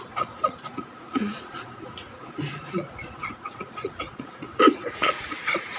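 Crisp biscuits being bitten and chewed: scattered short crunches and clicks, with one sharp, loud crunch about four and a half seconds in, over a faint steady high tone.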